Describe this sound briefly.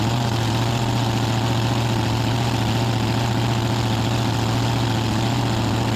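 Nitro-burning V8 dragster engine idling loud and steady through open zoomie headers, heard from the cockpit.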